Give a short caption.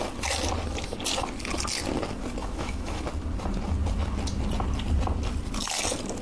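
Crisp, hollow pani puri shells crunching as they are cracked open and bitten.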